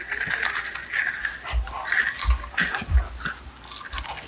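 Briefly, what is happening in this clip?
Close-up crunching and chewing of small animal-shaped cookies, with many short crisp crackles, under faint whispering.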